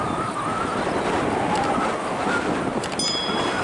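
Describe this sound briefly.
Airbus A320-family jet airliner at takeoff thrust on its takeoff roll: a steady jet roar with a wavering whine. Wind buffets the microphone.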